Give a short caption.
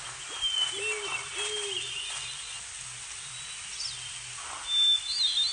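Bird-filled outdoor ambience: birds chirping and twittering, with three loud short whistled calls that rise and fall in pitch, two soft low double hoots, and a faint low pulsing underneath.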